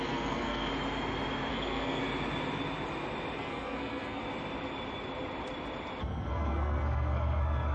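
Railway station sound of a train running, with faint high whining tones. About two-thirds of the way through it cuts suddenly to a loud steady low drone of a locomotive, heard from inside the cab.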